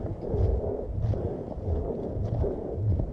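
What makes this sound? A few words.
footsteps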